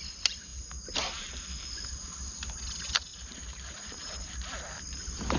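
Insects chirring in a steady, thin high-pitched tone from the riverside vegetation, over a low wind rumble, broken by a few sharp clicks and knocks; near the end louder knocking and water noise pick up.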